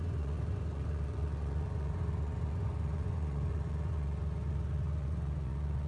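Cessna 170B's six-cylinder Continental engine and propeller running steadily at climb power just after takeoff: a loud, even drone heard from inside the cabin.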